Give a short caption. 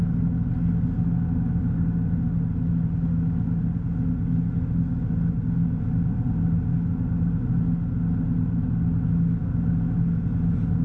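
Tige 22ve wake boat's inboard engine running at a steady low drone, its pitch unchanging, as the boat is held at wakesurf speed of about 12 mph by speed control.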